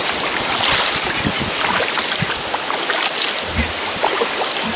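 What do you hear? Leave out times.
Choppy sea water splashing and slapping against a sea kayak's hull as it is paddled, an irregular wash with frequent small splashes.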